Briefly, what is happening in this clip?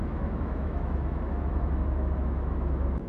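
Road and engine noise inside a moving car's cabin.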